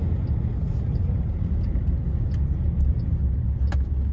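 A car running, heard from inside the cabin as a low, steady rumble, with a few faint ticks and one sharper tick near the end.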